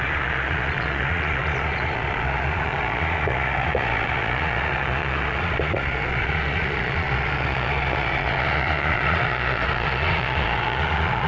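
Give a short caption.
Gulfstream G650ER's twin Rolls-Royce BR725 turbofans running at low power as the business jet taxis after landing: a steady jet hiss and whine over a low rumble, growing gradually louder as it approaches. A few short sharp clicks stand out.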